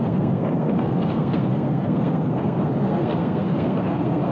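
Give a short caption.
A steady, dense rumbling noise with no clear rhythm or pitch, loud throughout.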